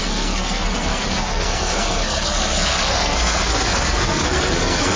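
Muddy floodwater rushing along a street after heavy rain: a steady rushing noise that grows louder about three seconds in.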